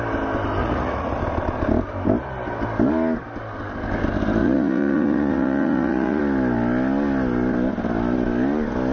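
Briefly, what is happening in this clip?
Dirt bike engine revving up and down again and again as the throttle is worked on and off, with a few brief drops in level.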